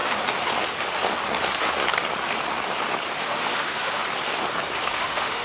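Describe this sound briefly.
Skis sliding and scraping over hard-packed snow in a steady hiss.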